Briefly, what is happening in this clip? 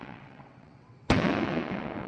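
A 5-inch canister firework shell loaded with extra flash powder ('Vitamin F') to boost its report: a loud bang from the launch.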